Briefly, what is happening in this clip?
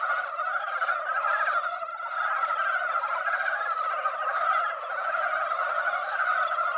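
A dense breeding chorus of many Korean brown frogs calling together at a pond, their overlapping calls merging into one continuous, unbroken din. This is the spring spawning gathering, when the males call in numbers.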